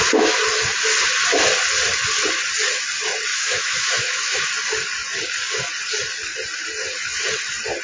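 Chicken and freshly added yogurt sizzling with a steady hiss in a hot non-stick wok, while a wooden spatula stirs and scrapes at about three strokes a second. The hiss is loudest at the start and eases slowly.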